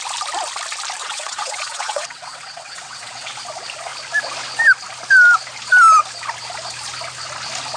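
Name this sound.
puppy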